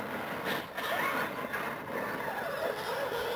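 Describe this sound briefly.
Electric RC monster truck's motors and gears whining, the pitch rising and falling as the throttle is worked, with a few sharp knocks of the truck on rock and dirt.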